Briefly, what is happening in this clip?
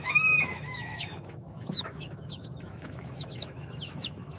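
Day-old chicks of Ispenç, Brahma, bantam Cochin and Sultan breeds peeping constantly: rapid, high, falling cheeps.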